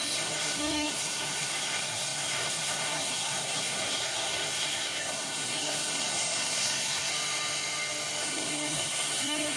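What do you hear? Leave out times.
CNC router spindle running with a V-bit cutting a carved relief into an MDF board: a loud, steady hum and whine, its tones shifting a little a few times as the cut moves along.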